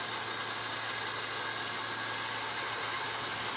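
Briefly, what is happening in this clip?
1x30 belt grinder running steadily with a leather strop belt, finish-sharpening a small knife's edge.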